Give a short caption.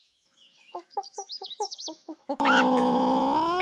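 Domestic cats meowing, a string of separate meows of varying pitch, one long and wavering. Later comes a run of short high chirps.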